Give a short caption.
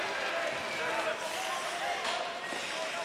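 Ice hockey rink ambience.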